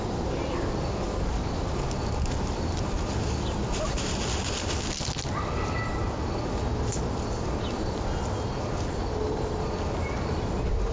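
Hens in a dust bath making a few soft, faint clucks over a steady low outdoor rumble, with several short scuffs about halfway through.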